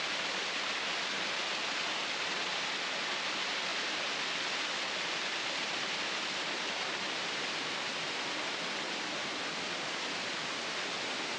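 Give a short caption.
Waterfall: water pouring and splashing in a steady, even rush.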